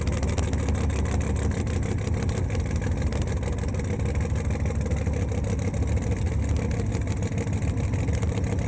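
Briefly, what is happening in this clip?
Camaro drag car's engine idling loudly close by, with a lumpy, pulsing beat.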